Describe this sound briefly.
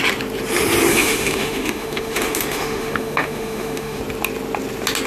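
Small plastic model-kit parts clicking and tapping as gloved fingers press a part into a plastic car body shell.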